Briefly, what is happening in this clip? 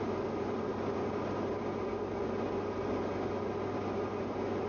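Diamond DA40NG's Austro AE300 turbodiesel engine and propeller droning steadily at cruise power, heard inside the cockpit.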